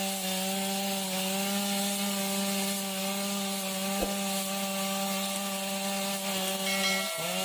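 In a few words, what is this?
chainsaw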